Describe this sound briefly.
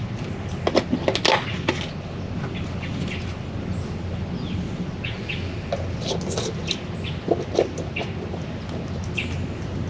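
Sharp clicks and knocks of camp cookware being handled.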